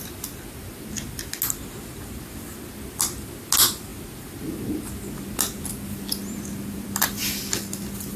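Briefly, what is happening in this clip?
Scattered small clicks and scrapes of a metal pick prying at the plastic shell of a 433 MHz remote-control transmitter fob to open it.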